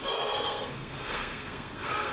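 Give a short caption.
A man breathing.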